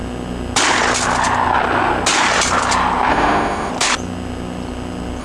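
Three shotgun blasts about a second and a half apart, fired at ducks flying overhead; the first two ring on in echo.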